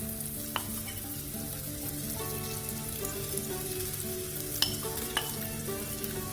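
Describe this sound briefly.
Corn kernels sizzling in hot oil in a nonstick frying pan, a steady hiss throughout. Scattered clicks and scrapes come from a spoon and spatula against the pan as the kernels are spread and pressed flat.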